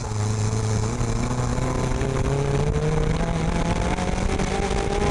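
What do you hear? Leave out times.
Off-road race vehicle's engine heard from on board, its pitch rising and falling over and over as the driver accelerates and backs off around the dirt course.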